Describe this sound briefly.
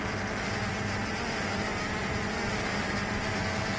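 DJI Phantom 2 quadcopter's electric motors and propellers running in flight, a loud, steady buzzing whine whose pitch shifts a little as the drone steers. Heard from the camera mounted on the drone itself.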